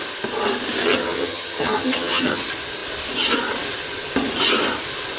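Tomato and onion masala sizzling in oil in a metal pot while a steel ladle stirs it, scraping the pot in repeated strokes over a steady frying hiss.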